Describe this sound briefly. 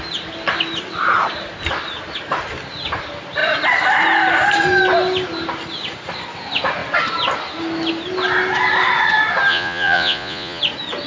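Chickens clucking.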